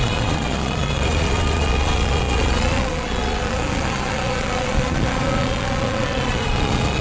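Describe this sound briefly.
Engine of a homemade wheel loader running as the machine drives and works through snow, its pitch rising and falling with the revs.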